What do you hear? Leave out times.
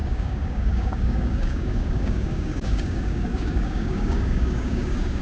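Outdoor city street ambience: a steady low rumble, such as passing traffic, with a few faint scattered clicks.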